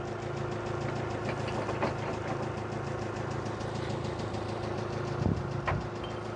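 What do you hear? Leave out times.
An engine idling steadily, with a few short knocks.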